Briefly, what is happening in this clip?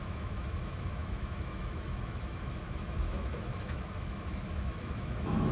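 Steady low rumble of cabin noise inside a Boeing 777-300ER parked on the ground.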